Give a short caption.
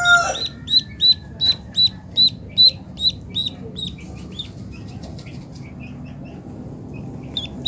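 Newborn duckling peeping.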